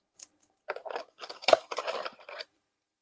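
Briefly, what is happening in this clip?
Plastic crinkling while trading cards are handled: a few light clicks.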